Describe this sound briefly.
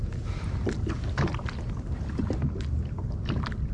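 Wind rumbling on the microphone and water moving against a fishing kayak's hull.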